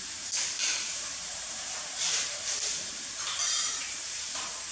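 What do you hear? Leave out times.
Kitchen knife chopping leafy greens on a round wooden chopping board.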